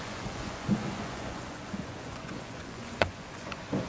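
Steady, even hiss of open-air background noise, with a single sharp knock a little past three seconds in.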